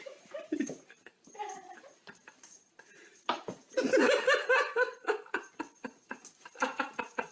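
A person laughing in short repeated bursts, strongest from about four seconds in, over scattered thumps and scrabbles as a ginger cat tumbles and spins on a hard floor.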